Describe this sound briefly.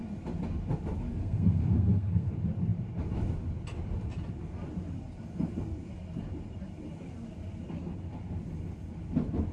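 Randen high-floor tram running on its track, heard from inside the front cab.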